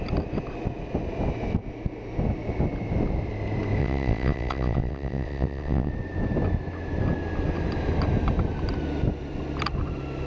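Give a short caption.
Wind buffeting the microphone on a moving touring motorcycle, with the engine's low hum underneath. A thin high whine falls steadily in pitch as the bike slows toward a junction.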